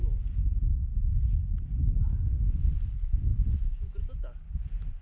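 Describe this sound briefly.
Wind buffeting the microphone in irregular gusts, with faint voices at times.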